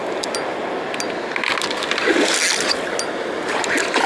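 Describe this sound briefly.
Fast river water running, with irregular splashes and clicks as a hooked pink salmon is reeled through the shallows onto a pebble bank.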